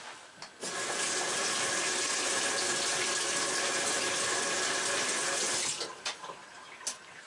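Water running while a paintbrush is rinsed out, a steady rush that starts about half a second in and stops about five and a half seconds in.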